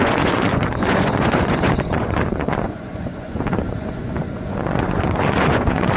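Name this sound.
wind noise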